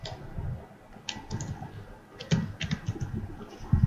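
Computer keyboard typing: a handful of separate keystrokes spread through the seconds, some in quick pairs and triples, as a number is typed into a field.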